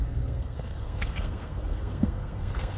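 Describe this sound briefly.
Steady low outdoor rumble with faint rustling and a few small clicks as a nylon cast net is gathered up by hand.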